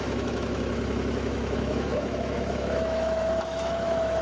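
Diesel tractor engine running steadily while working soil, with a high steady whine joining in about three seconds in.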